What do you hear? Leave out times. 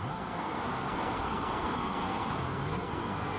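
Several jet skis' engines running on the water, their pitch rising and falling again and again as the riders throttle up and back off through turns, over a steady broad rushing noise.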